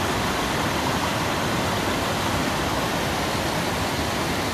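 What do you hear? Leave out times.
Mountain stream rushing over boulders and small cascades: a steady rush of white water.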